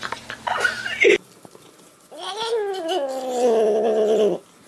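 A ginger cat gives one long, drawn-out meow that wavers and slowly falls in pitch, starting about halfway in. It is preceded by a few short chirping cat sounds and a sharp, loud burst in the first second or so.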